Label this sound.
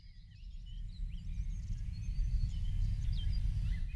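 birds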